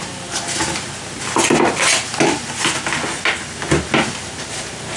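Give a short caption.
Plastic shower-drain clamping ring knocking and clicking against the drain flange and bolt heads as it is set down over the pan liner.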